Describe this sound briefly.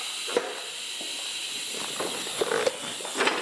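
TIG welding arc on stainless-steel exhaust tubing, a steady hiss.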